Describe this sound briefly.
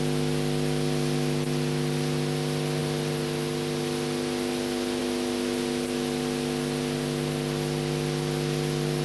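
A steady, unchanging hum made of several held tones at once.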